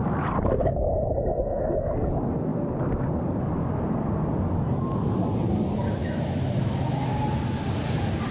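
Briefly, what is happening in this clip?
Water sloshing and gurgling around an action camera at the waterline, mostly muffled as the camera sits under the surface.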